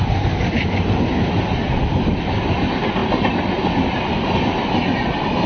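WDM3A diesel locomotive passing close by, the deep hum of its ALCO 16-cylinder engine fading about half a second in. LHB passenger coaches then roll past steadily, their wheels rumbling on the rails.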